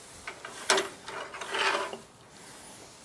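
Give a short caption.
Scattered knocks, clicks and scrapes of a heavy squared timber (cant) being shifted and set on a metal log table.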